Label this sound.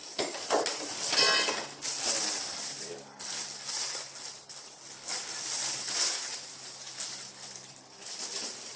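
mower handle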